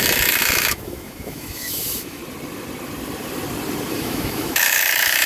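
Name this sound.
starter solenoid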